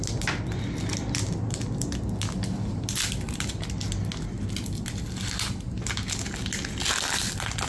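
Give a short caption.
Foil wrapper of a Pokémon booster pack crinkled and torn open by hand.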